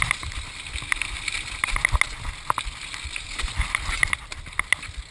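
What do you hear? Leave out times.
Mountain bike ridden fast down a rough dirt trail.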